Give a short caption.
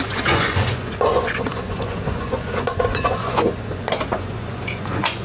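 Eggs cracked and utensils clinking and knocking against a stainless steel mixing bowl, over a steady low hum.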